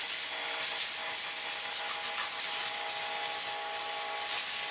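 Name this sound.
compressed air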